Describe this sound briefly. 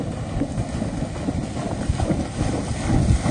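Friesian horses' hooves splashing through shallow lake water, getting louder as the horses come close, over wind rumbling on the microphone.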